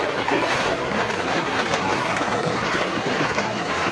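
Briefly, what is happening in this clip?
Steady rushing wind and road noise of a motorbike travelling at speed, with wind blowing across the microphone.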